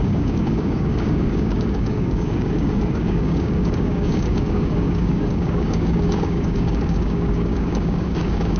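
Cabin noise inside an Airbus A320 slowing on the runway after touchdown: a loud, steady low rumble from the engines and rolling gear, with a steady hum joining about halfway through.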